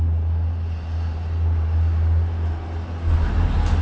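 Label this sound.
gondola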